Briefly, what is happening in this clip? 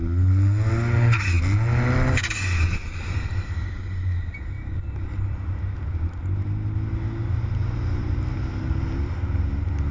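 Arctic Cat ProClimb M 1100 Turbo snowmobile's turbocharged four-stroke engine running under way through a free-flowing aftermarket exhaust and intake.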